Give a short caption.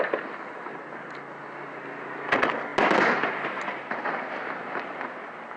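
Aerial fireworks shells bursting with sharp booms at irregular intervals.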